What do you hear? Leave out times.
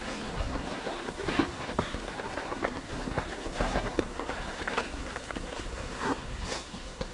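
Commencal Meta SX mountain bike descending a wet dirt and rock trail: tyres rolling over dirt and stones under steady noise, with frequent short clicks and knocks as the bike rattles over roots and rocks.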